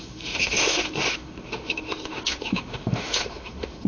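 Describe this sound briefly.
A person chewing a mouthful of stir-fried noodles close to the microphone: wet mouth clicks and smacks.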